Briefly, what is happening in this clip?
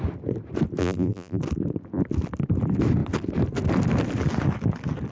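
Handling noise from cloth rubbing and pressing against the phone's microphone, a dense run of irregular rustles and soft thumps.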